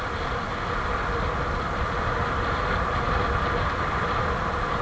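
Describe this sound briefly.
Wind rushing over the microphone and tyres rumbling on the road as a bicycle runs fast down a steep 10% descent. The noise grows gradually louder as the bike picks up speed.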